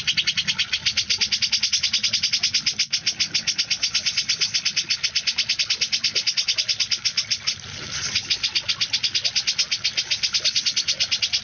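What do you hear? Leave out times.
Cucak jenggot (grey-cheeked bulbul) birdsong looped for bird training.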